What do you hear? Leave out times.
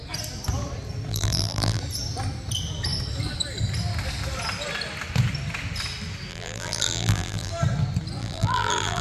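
Basketball game sound in a gym: a ball bouncing on the hardwood court amid sharp footfall impacts, with voices calling out from players and spectators, all echoing in the large hall.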